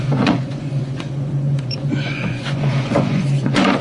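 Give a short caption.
Sewer inspection camera push cable being pulled back out of the drain line, with scattered clicks and knocks over a steady low hum.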